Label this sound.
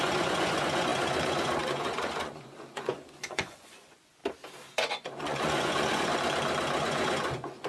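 sewing machine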